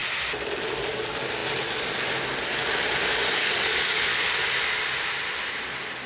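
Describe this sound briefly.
Custom HO slot-car big rigs pulling trains of trailers along plastic slot track: small electric motors whirring and wheels rolling on the track. The sound swells as the trucks pass close and fades as they move off, with a few abrupt changes.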